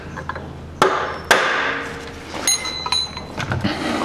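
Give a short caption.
Hammer blows on metal: three pairs of sharp strikes.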